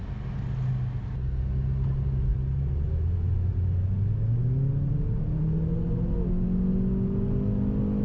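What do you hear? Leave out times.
Semi-tuned car's engine heard from inside the cabin, accelerating hard.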